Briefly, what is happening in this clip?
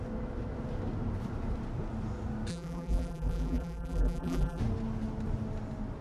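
City bus heard from inside the cabin: a steady mechanical hum from the bus's running machinery, with scattered clicks and rattles.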